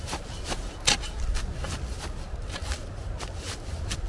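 Metal spade being worked into dry soil and straw: a run of short, irregular scrapes and crunches, the loudest about a second in.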